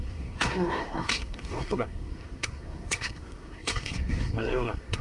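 Hard chops of a heavy knife blade cutting into palmyra palm fruits, four sharp strikes spaced irregularly a second or so apart. A short voice is heard near the end.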